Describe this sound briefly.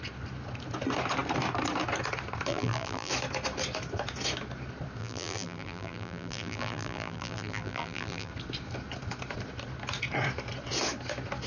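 Someone eating a meal: chewing and the small clicks of utensils against bowls and dishes.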